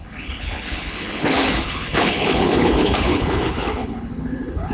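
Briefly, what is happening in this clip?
Traxxas Slash electric RC truck driving on a dirt track, its motor whining.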